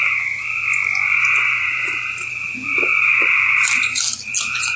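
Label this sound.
frogs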